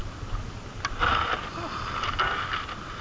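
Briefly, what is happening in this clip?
Boots crunching and scraping on crusty snow, with scattered clicks and knocks of snowboard gear at the rack, over a low wind rumble on the helmet microphone.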